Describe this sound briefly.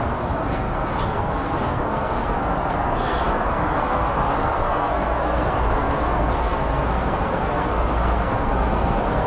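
Steady rush of distant road traffic.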